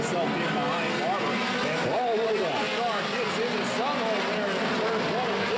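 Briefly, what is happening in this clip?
Several stock car engines racing together, overlapping, their pitch rising and falling again and again as the cars accelerate and lift through the turns.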